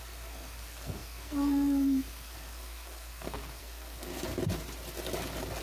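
Sliced mushrooms sautéing in a pan, a steady low sizzle. About one and a half seconds in there is a short hummed note, and a little after halfway a cluster of clicks and knocks of utensils against the pan.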